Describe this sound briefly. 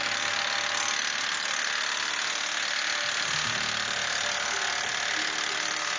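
Barge lashing ratchets being cranked on the deck wire, the pawls clicking and the metal rattling as the handles are worked, over a steady high-pitched noise.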